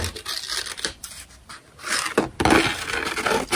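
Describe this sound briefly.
Glossy magazine paper being torn and handled: irregular rips, crinkles and rustles, stop-start through the whole stretch.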